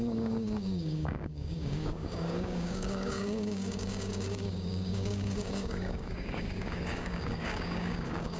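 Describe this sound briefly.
FPV quadcopter's electric motors and propellers buzzing, recorded from the onboard GoPro.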